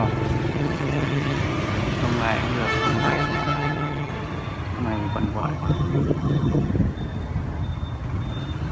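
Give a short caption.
Motor vehicle engines running past, swelling louder a few times, with indistinct voices of people talking in the background.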